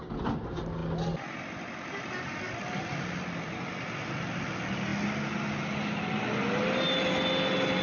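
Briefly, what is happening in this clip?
Heavy diesel engines of tractors and a truck working hard as the tractors tow a loaded semi-truck.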